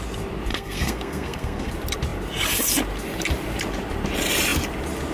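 Small eating noises: a plastic straw scraping through thick milkshake in a foam cup, with short clicks and a couple of brief raspy scrapes, over a low steady hum.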